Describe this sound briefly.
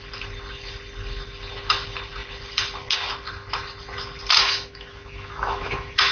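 Scattered light clicks and taps of a hand screwdriver working the screws that hold a laptop motherboard in its chassis.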